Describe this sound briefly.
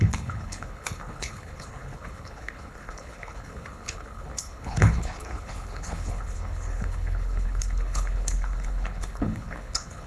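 Wet, close-up eating sounds of spicy sea snail meat being chewed and slurped.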